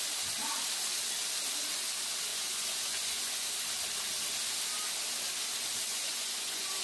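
Flour-dredged shrimp frying in a pan of hot oil: a steady sizzle.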